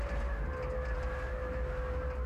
Unnamed Road, Nozakigō, Ojika, Kitamatsuura, Nagasaki, Japan - Whistling Fence at the Onset of a Typhoon
Nozaki Jima is uninhabited so the fences once used to keep wild boar away from the crops are not maintained and many lie rusted and twisted from the wind and rain. This was recorded at the onset of a typhoon so the wind was especially strong.
北松浦郡, 長崎県, 日本, 23 October 2019, 12:30